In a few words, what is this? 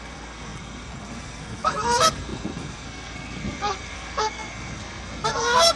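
goose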